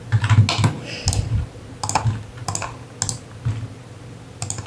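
Computer keyboard keys tapped, faint, irregular clicks about a dozen times, used as shortcut keys to move and rotate objects in Blender.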